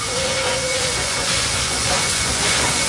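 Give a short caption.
Steam locomotive approaching and passing with its train of heritage carriages: hissing steam and regular exhaust chuffs, growing louder over the first two thirds.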